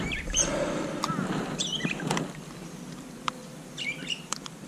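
Small birds chirping, with sharp clicks and rustling from hands handling a caught bass and its frog lure on a plastic kayak deck. The handling noise is louder in the first half and then dies down.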